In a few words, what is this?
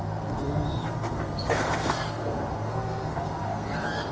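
duck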